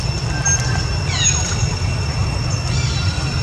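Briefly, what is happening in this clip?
Water sloshing and splashing as long-tailed macaques swim and jostle in a pond, over a steady low rumble and a constant high whine.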